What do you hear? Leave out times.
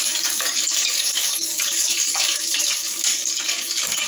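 Hot frying oil in a deep pot sizzling, a steady hiss full of small crackling bubbles that slowly eases off.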